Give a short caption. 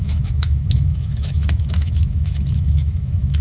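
Stiff paper crinkling and crackling in small, irregular snaps as hands fold and shape a many-layered origami model, over a steady low hum.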